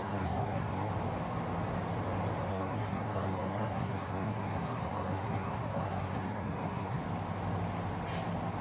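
Steady outdoor night ambience: a continuous high-pitched insect trill over a constant low hum, with no distinct events.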